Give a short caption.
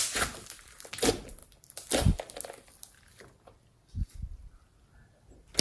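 Hands squeezing, pressing and stretching a large lump of glossy slime: a rapid run of small crackles and pops.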